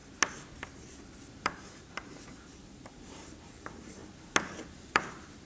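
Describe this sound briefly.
Chalk on a blackboard as a diagram is drawn: irregular sharp ticks and short scratches of the chalk against the board.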